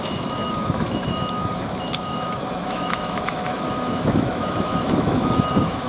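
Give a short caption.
Diesel engines of a debris-sorting excavator and dump trucks running, with reversing alarms beeping in a steady on-off rhythm.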